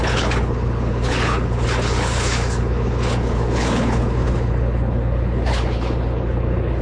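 Machinery running with a steady low hum, overlaid by short scrapes and clatters every second or two, one of the sharpest near the end.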